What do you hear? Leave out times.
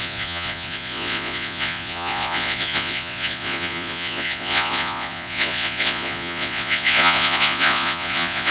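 Hooves of a draft team pulling a plow, clopping irregularly, with scattered sharp clicks and clinks from the harness and rigging.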